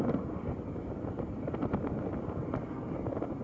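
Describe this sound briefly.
Wind buffeting the microphone: a steady low rumble broken by irregular crackles.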